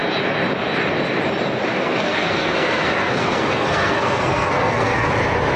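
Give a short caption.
Boeing 737 MAX 8's CFM LEAP-1B turbofan jet engines landing: a steady jet rush that swells to its loudest while the airliner is on the runway with spoilers up.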